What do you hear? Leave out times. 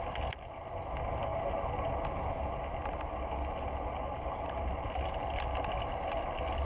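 Wind buffeting the microphone of a moving action camera, with a steady hum of travel along a paved path and a few brief dips.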